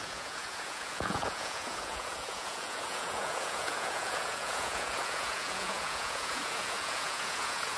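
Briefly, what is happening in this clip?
Shallow waterfall water rushing and splashing over calcium-carbonate rock close by, a steady noise.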